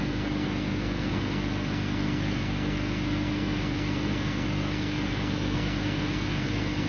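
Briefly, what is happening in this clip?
Air compressor running steadily with a constant hum while airing up a semi truck drive tire toward about 100 psi.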